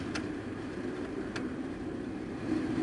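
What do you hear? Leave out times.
Race truck engine running at a fairly steady pitch, with scattered clicks and rattles over it.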